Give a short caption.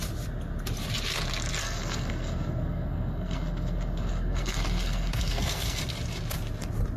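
Truck engine idling with a steady low hum, with scattered clicks and clunks as it is shifted into four-low.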